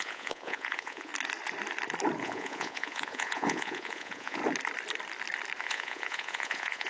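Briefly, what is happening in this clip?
Water gurgling and sloshing around a camera used while snorkelling, with a constant fine crackle of small clicks.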